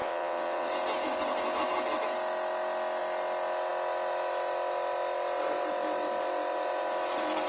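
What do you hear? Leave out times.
A steady, high-pitched mechanical drone from the engine bay during an engine carbon-cleaning job.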